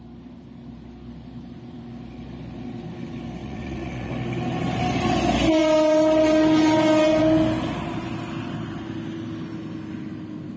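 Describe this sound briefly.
A train passing on the line.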